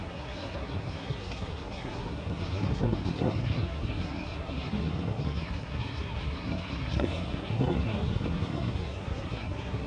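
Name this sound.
surf and seabirds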